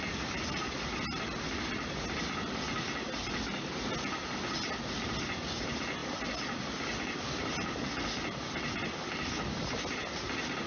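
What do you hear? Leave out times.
A train passing close by at speed: a loud, steady run of wheels on rail with repeated clicks as wheel sets cross rail joints.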